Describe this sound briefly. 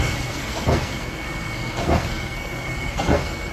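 Brown T-350L trim press cycling.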